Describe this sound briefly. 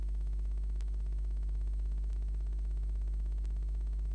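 A steady low hum.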